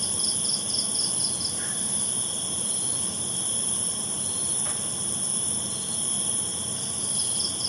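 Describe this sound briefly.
Nighttime chorus of crickets and other insects: steady high-pitched trilling at several pitches.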